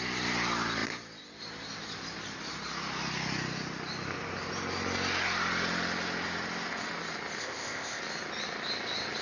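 Motor vehicle engines running and passing, their pitch rising and falling in several swells, with a sharp click about a second in. Faint, rapid high chirps come and go in bursts.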